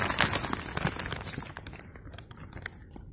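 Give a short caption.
Footsteps through undergrowth.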